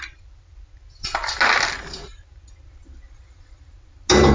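Roasted peanuts rattling out of a stainless steel pot onto a paper plate in a short burst about a second in, then a sudden metallic clunk near the end as the emptied pot is handled.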